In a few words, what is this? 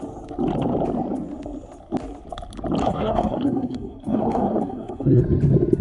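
scuba bubbles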